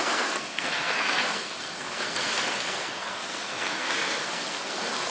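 Skis scraping and hissing over hard-packed snow on turns, mixed with wind rushing over the microphone of a camera carried by a moving skier; the rush swells and eases every second or so.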